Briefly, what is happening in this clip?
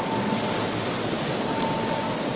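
Steady rush of choppy water and a speeding boat's spray and wake, with wind on the microphone and a faint steady whine.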